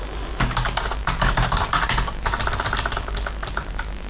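Typing on a computer keyboard: a quick, uneven run of key clicks as text is entered.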